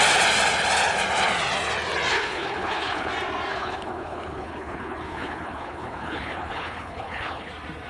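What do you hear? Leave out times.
Radio-controlled Roocky model plane making two fast passes.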